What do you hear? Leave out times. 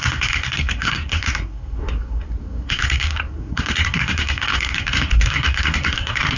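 Fast, continuous typing on a Monokei/TGR Tomo 75% mechanical keyboard with lightly lubed Akko Sakura linear switches, a polycarbonate plate in a hybrid o-ring and top mount, Cherry stabilisers and GMK keycaps.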